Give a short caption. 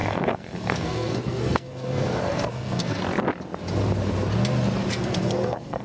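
Ultra4 rock-racing car's engine revving in repeated surges and easing off between them as the car crawls over boulders.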